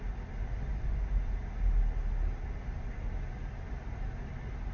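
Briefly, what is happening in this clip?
A car being driven: a steady low rumble of road and engine noise.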